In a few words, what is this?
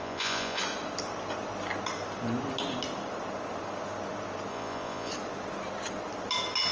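cutlery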